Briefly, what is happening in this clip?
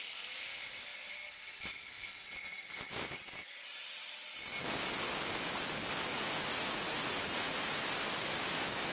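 Angle grinder cutting into a concrete block wall: a loud, steady high whine over grinding noise.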